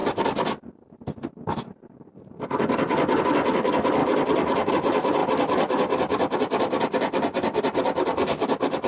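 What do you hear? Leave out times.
Colored pencil scribbling rapidly back and forth on paper, a dense scratchy rasp.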